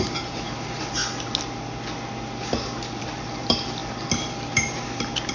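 Metal fork clinking and scraping against a ceramic dinner plate while eating, in about nine short scattered clicks, over a steady hum.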